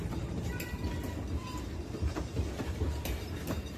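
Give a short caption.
Passenger train cars rolling past close by: a steady rumble with steel wheels clacking over rail joints and the grade crossing.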